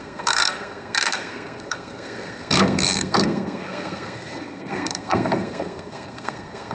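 Intermittent metal clanks and scrapes from hub and spindle-nut work on a truck's full-floating rear axle, ending with a quick run of ratchet clicks.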